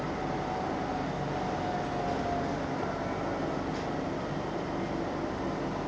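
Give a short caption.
A metro train running, heard from inside: a steady rumble and hum.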